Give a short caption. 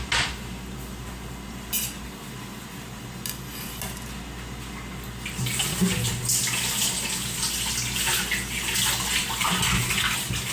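A few light clicks and knocks.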